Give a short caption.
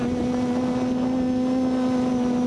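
Quadcopter's electric motors and propellers humming steadily in flight, heard close up from the drone's own onboard camera.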